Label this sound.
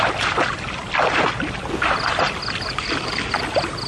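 water splashing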